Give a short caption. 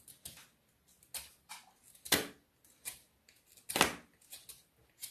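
Sparse small clicks and snips of a hand tool at work on a potato and a rose cutting.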